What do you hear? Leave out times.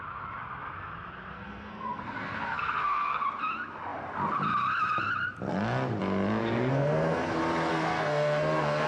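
Several rally cars in turn being driven hard around a tight tarmac course, engines revving up and dropping back through gear changes, with repeated bouts of tyre squeal as the cars slide through the corners.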